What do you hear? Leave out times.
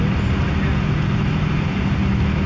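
A steady low motor hum, even throughout, with a constant hiss above it.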